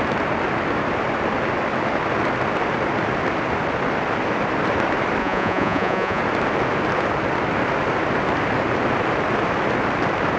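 Kolb ultralight aircraft in flight: a steady, unbroken rush of airflow over the aircraft-mounted camera's microphone, blended with engine noise.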